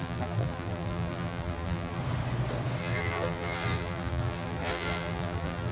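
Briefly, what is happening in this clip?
Cardboard box being cut and handled: a few faint scrapes and knocks over a steady low hum.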